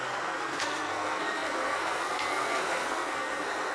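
Bus engine and drivetrain heard from the rear of the moving bus, a steady running noise with a thin high whine that shifts slightly in pitch. Two short clicks, about a second and two and a half seconds in.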